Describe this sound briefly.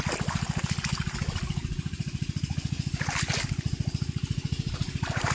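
Shallow floodwater splashing and trickling as a barefoot child wades through it and grabs at fish by hand, with a few sharper splashes scattered through. A steady low rumble runs underneath.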